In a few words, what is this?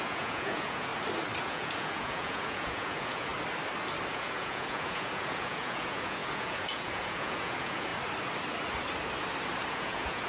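rain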